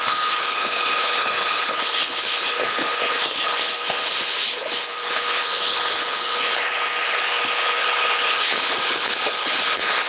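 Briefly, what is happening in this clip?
Vacuum cleaner running with a steady whine, its nozzle sucking up loose hay bits from the floor of a guinea pig cage.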